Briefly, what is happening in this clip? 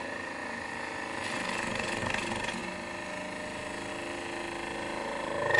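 Robert Sorby ring tool cutting into an end grain bowl spinning on a wood lathe: a continuous rough hiss of the tool shaving the wood over the lathe's running hum.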